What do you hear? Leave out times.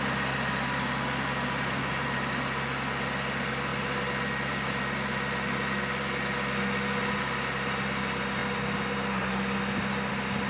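Farm tractor's diesel engine running steadily under load as it pulls a harrow through tilled soil. The drone slowly fades as the tractor moves away.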